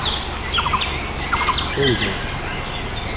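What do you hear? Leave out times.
Forest birds calling.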